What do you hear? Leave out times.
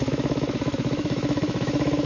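Predator 212 single-cylinder four-stroke engine on a Nibbi racing carburetor running steadily at idle, smooth and even, a sign that the new carb is well tuned.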